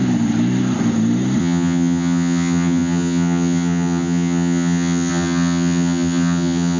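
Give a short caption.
Pressure washers spraying water onto a car's bodywork and wheels: a steady hiss of spray over a constant engine drone.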